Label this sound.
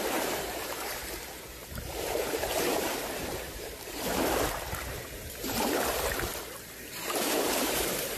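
ocean waves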